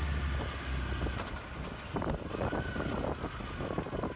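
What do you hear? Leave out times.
Kawasaki Versys 1000 inline-four motorcycle engine running under way, its note rising and falling with the throttle, under heavy wind buffeting on the microphone.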